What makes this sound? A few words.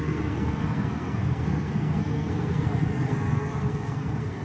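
road traffic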